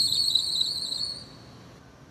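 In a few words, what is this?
squeal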